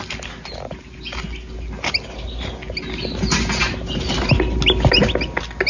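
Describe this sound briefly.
A silkie hen and her silkie chicks: the chicks peep in quick short notes while the hen clucks softly.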